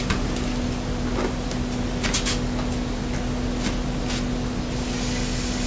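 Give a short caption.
Yokomo nanoQLO ultra-micro 4WD rock crawler working over a paper-pulp terrain plate.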